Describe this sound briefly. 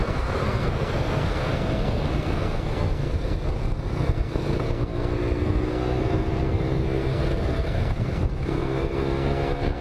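Kawasaki Ninja 150 two-stroke single-cylinder motorcycle engine running under way, its pitch climbing several times as it revs up through the gears, over a steady rush of wind and road noise on the microphone.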